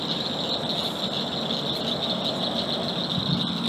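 A steady, high-pitched chirring over faint hiss: a background insect chorus.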